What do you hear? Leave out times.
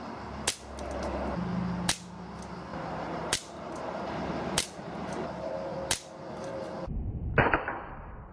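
Beretta PX4 CO2 air pistol firing .177 pellets in a steady string.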